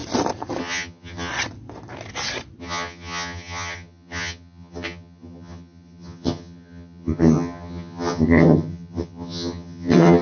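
Quick rubbing strokes of a paper towel wiping a rusty Reed bench vise. Then come a few loud creaking, scraping groans as the vise's screw handle is worked, the rusty lead screw being freed up with oil. The last groan is the loudest.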